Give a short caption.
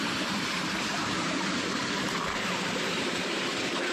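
River water flowing, a steady rushing with no break.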